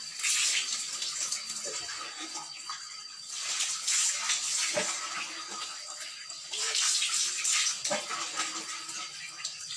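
Water poured from a plastic hand dipper over the head and long hair, splashing down, three pours about three seconds apart. Quieter sloshing comes between the pours as the dipper is refilled from a bucket, and there is a light knock about halfway through.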